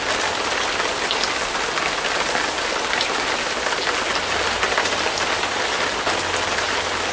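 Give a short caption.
Steady hiss like heavy rain.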